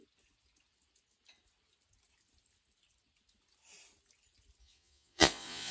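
A single shot from a Ruger Mini-14 Ranch rifle firing .223 Remington, one sharp report near the end, followed by about a second of ringing echo that fades away.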